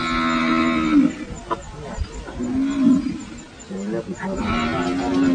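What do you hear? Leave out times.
African buffalo bellowing in distress while lions attack it. It gives about four long, wavering bellows, one after another.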